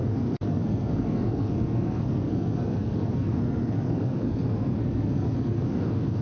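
Steady low rumble of a jet airliner in flight, like cabin noise, with a momentary cut-out just over half a second in.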